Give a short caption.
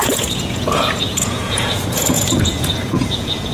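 A hooked largemouth bass being landed and handled in a canoe: scattered short splashes, knocks and rattles.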